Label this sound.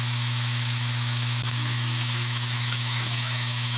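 frying food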